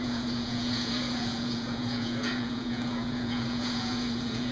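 Steady machine hum: one constant low tone over an even low rumble, with no change in pitch or level.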